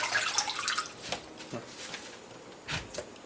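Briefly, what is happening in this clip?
Water splashing in a plastic bowl as hands swish and rinse leafy greens (ponnanganni, dwarf copperleaf), in several bursts of sloshing.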